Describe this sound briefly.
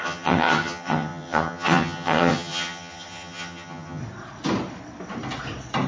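A three-row aluminium radiator being worked down into its mounts, knocking and scraping against the metal brackets.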